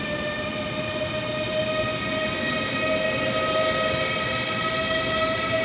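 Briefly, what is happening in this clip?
Siemens Velaro D high-speed train (DB ICE 3, class 407) pulling out, its traction drive giving a whine of several tones that rises slowly and evenly in pitch as it gathers speed, over a low rumble.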